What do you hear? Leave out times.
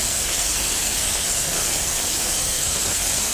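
Heavy thunderstorm rain falling steadily, a constant hiss of rain on paving and foliage.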